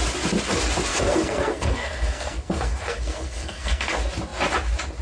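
Plastic wrapping crinkling and rustling as it is pulled off a gift, with several sharper crackles.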